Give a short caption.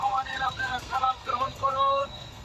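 A man speaking in Bengali through a handheld megaphone, his voice thin and tinny.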